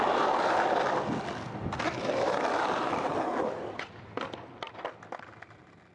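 Skateboard wheels rolling on rough concrete, with several sharp clacks of the board near the end, the sound fading out.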